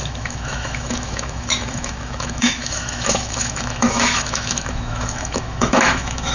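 A steel spoon clinks and scrapes against a steel kadai as paneer cubes go into thick gravy and are stirred in. There are a few scattered clinks, and the loudest two come near the end.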